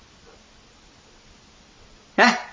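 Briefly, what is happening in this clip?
A man speaking Khmer.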